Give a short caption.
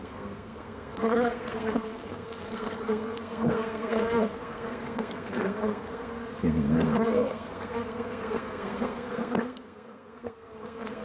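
A honeybee colony in an open hive humming steadily, with several sharp knocks of wooden hive frames being handled and set back into the box.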